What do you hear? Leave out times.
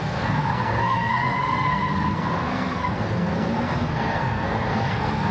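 Saloon stock car engines revving hard, with tyres skidding on the loose dirt track as a car spins in a cloud of dust.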